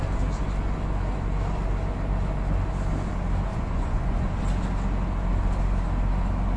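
A 1977 Bristol VR/ECW double-decker bus on the move, its engine giving a steady low drone heard from inside the lower-deck saloon.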